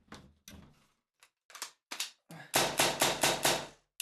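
Air-powered Tippmann M4 airsoft rifle test-firing a quick string of about seven shots in roughly a second near the end, after a few light clicks of handling. It is being checked with a newly installed high rate-of-fire kit, before the rate of fire has been tuned.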